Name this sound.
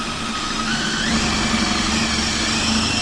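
electric drill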